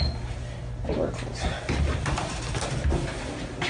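Low steady hum inside a hydraulic elevator cab, with a short high beep just after the start, scattered clicks, and a sharp knock about three seconds in.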